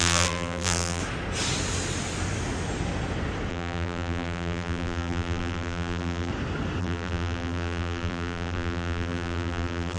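Semi truck's diesel engine running steadily, with three short hisses of air between about half a second and one and a half seconds in, and another near the end.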